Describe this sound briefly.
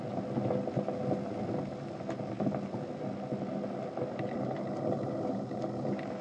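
Steady low rumble with a few faint crackles from small flames burning on sneakers.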